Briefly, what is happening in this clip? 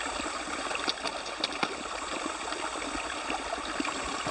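Shallow mountain stream running and trickling over rocks, a steady rush of water with a few faint clicks.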